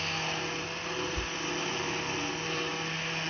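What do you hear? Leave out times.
Angle grinder running steadily with a steady motor whine while its grinding disc works the steel edge of a cleaver blade, with a hiss of grinding.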